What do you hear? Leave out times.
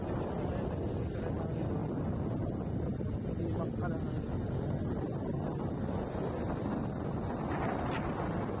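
Wind buffeting the microphone on a moving motorcycle: a steady, loud low rush that drowns out any clear engine note.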